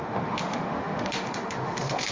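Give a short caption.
Plastic wrapper of a trading card pack crinkling as hands peel it open.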